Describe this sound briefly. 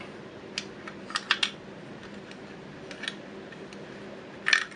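Irregular plastic clicks and clacks from a small toy gacha (capsule-vending) machine opened up, as its knob is turned and the mechanism handled, with a small ball knocking through it.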